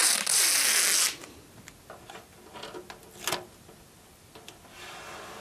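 Masking tape pulled off the roll in one loud rip lasting about a second, followed by faint rustling and a single click.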